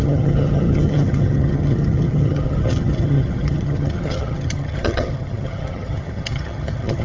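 Wind rumbling on the microphone while riding a mountain bike along a dirt trail, with a few sharp clicks and rattles from the bike, a cluster of them about five seconds in. The rumble eases off toward the end.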